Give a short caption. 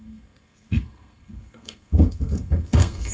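Scattered clicks and scrapes with plastic crinkling: a case-opener tool working at a screw-down watch case back through a protective plastic sheet, without getting it to turn.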